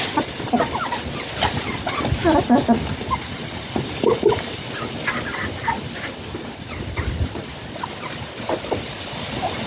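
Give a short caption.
Chickens clucking softly as they peck at scattered grass.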